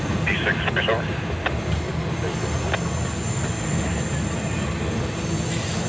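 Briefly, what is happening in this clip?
Freight cars rolling past at close range: a steady low rumble of steel wheels on rail, with high-pitched wheel squeal that comes and goes in several tones.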